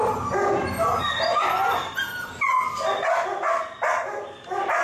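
Shelter dogs barking, a dense run of short barks a few times a second with no let-up.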